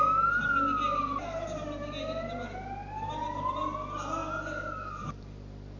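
A wailing siren, its pitch rising and falling in slow, overlapping sweeps, loudest at first and cutting off suddenly about four and a half seconds in.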